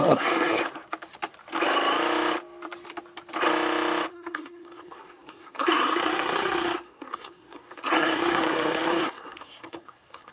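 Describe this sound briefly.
Electric sewing machine stitching a seam in about half a dozen short runs, starting and stopping, each run a steady motor hum, with clicks between them.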